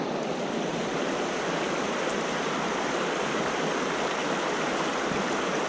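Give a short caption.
Mountain stream running over a shallow stony riffle: a steady rush of water.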